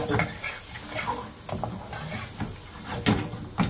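Metal spoon stirring and scraping pieces of lamb and chicken around a frying pan, with sharp knocks of the spoon against the pan over a sizzle, as the spices are dry-roasted with the meat.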